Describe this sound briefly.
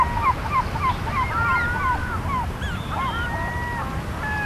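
A flock of Eurasian oystercatchers calling: bursts of rapid repeated piping notes and scattered single calls.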